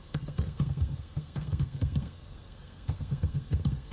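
Computer keyboard typing: a run of keystrokes, a short pause about halfway through, then more keystrokes.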